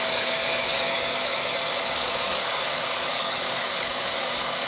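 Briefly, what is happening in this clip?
Wet-pickup vacuum's motor running steadily under suction while drawing water out of a rug, with a constant whine whose pitch wavers slightly.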